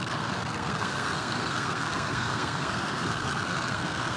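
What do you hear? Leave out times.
Hurricane storm noise of wind, driving rain and heavy surf picked up by an outdoor webcam's microphone. It is a steady, unbroken rush.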